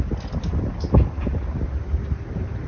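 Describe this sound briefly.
Steady low wind rumble on the microphone.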